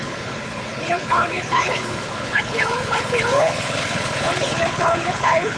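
Baby macaque giving repeated short, high squeaks and chirps, some of them rising in pitch, over steady background noise.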